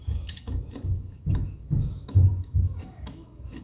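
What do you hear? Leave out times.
Folding hex key turning a bow-sight mounting screw: small metallic clicks and scrapes.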